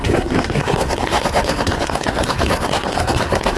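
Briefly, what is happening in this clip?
Bow drill in use: a wooden spindle spun by a corded bow grinds and rasps in its socket in a chaga tinder-fungus hearth, stroke after stroke, working the fungus toward a smouldering ember.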